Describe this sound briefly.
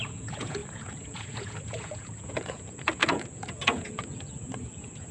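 Steady high-pitched insect drone, like crickets, with scattered clicks and a few short knocks from line handling.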